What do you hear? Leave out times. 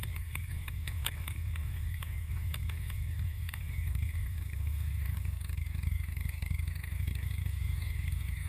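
Motorcycle engine running at low speed, heard as a steady low rumble with scattered light clicks and rattles over it.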